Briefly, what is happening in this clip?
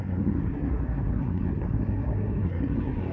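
Motorcycle engine running steadily on the move.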